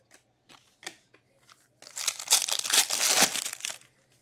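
Wrapper of a hockey card pack being torn open and crinkled: a dense rustle starting about two seconds in and lasting some two seconds, after a few light clicks.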